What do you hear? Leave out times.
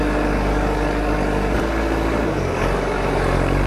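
Vehicle engine sounds running steadily, broken by abrupt cuts.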